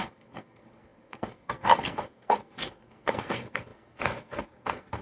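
Paper and thin cardboard being handled as a folded paper manual is pulled out of a small card box: a string of short, irregular rustles and scrapes.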